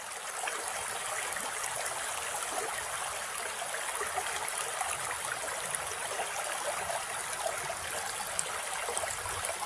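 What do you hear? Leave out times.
A rocky stream rushing steadily over rocks. It cuts in out of silence.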